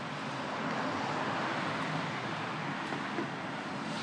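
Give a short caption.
Road traffic on a busy street: a steady rush of passing cars and buses.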